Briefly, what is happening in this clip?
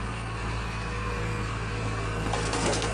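A heavy machine's engine running steadily while its grapple crushes and pulls apart an old pickup truck.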